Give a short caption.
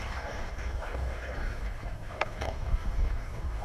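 Water splashing and scattered clicks of rod-and-reel handling as a hooked snakehead is brought in, over a steady low rumble.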